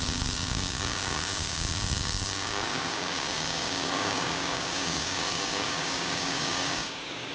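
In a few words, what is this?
welder, fume extractor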